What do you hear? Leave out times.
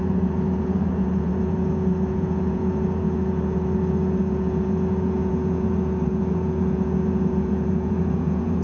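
Tata Hitachi Zaxis 220LC excavator's diesel engine running steadily under working load while it digs, with a steady tone above the low drone.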